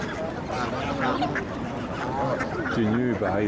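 Canada geese calling and honking in short, rising and falling cries, several birds at once.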